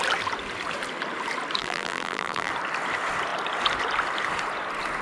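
River water flowing steadily, an even rush, with a few faint ticks scattered through it.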